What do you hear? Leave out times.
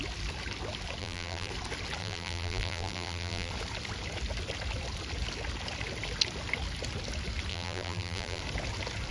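Steady rush of flowing water.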